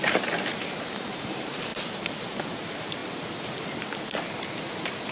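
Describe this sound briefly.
Small dry twigs snapping by hand, sharp irregular cracks one after another as they are broken into kindling.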